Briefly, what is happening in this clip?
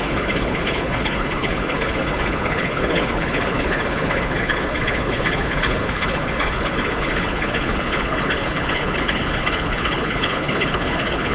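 Steady engine sound of a sound-fitted model diesel locomotive over the continuous background noise of an exhibition hall.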